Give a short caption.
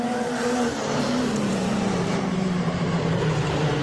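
Several six-cylinder speedway sedans racing on a dirt oval, their engines running hard together.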